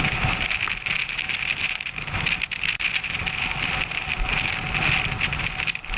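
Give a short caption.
Wind rumbling on a body-worn camera's microphone, with the steady scrape and crunch of snow as the wearer moves over it.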